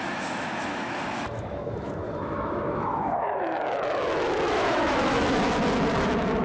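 Fighter jet engine noise, steady at first. After an abrupt change about one and a half seconds in, a jet passes with its pitch falling as it goes by, growing louder toward the end.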